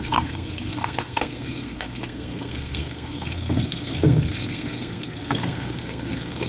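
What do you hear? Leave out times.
Panasonic top-load washing machine filling its drum with water: a steady rush of water.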